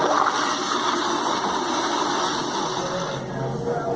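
A commercial restroom toilet fixture flushing: a loud rush of water that lasts about three and a half seconds, its high hiss dying away near the end.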